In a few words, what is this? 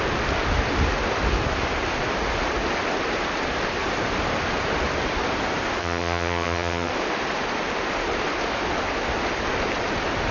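river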